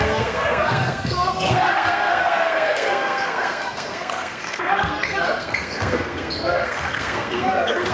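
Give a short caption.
Live basketball game sound in a gym: a ball dribbling on the hardwood court, with players' and onlookers' voices echoing in the large hall.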